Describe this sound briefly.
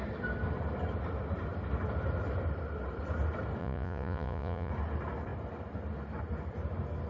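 Tram running along city street tracks at a distance: a steady low rumble.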